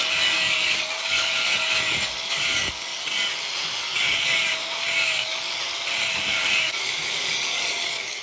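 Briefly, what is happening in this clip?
Steel parts handled and clinking.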